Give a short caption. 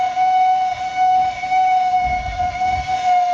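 Train whistle sounding two long steady blasts.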